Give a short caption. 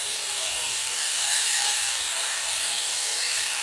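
DeWalt FlexVolt cordless circular saw cutting across a solid, dry maple log at its maximum blade depth.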